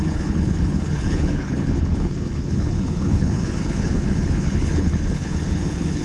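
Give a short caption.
Racing kart's engine heard from an onboard camera, revving hard and continuously at race pace, its pitch climbing on the straights and dropping back into the corners several times, over a heavy low rumble.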